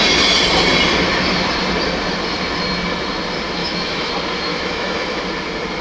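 Wheel-on-rail noise of a freight train of tank cars rolling away, fading slowly.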